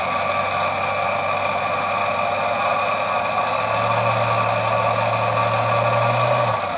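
Small belt-driven lathe running steadily with a hand file held against the back of a spinning model railway wheel: a steady whine with a scraping hiss, a low hum growing stronger about halfway through, then the lathe switched off and running down about six and a half seconds in.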